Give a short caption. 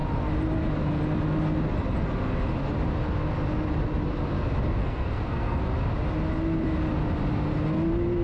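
Can-Am Maverick X3 side-by-side driven hard off-road, its engine note rising and falling over and over with the throttle, over a constant loud rush of noise.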